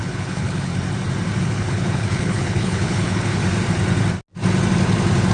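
Small refrigerator's hermetic compressor running with a steady, even hum, just charged with R134a refrigerant to cure a no-cooling fault caused by low gas. The hum cuts out for an instant about four and a half seconds in.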